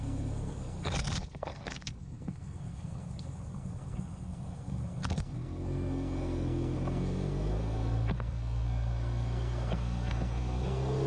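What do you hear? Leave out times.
Small outboard motor driving a micro skiff under way.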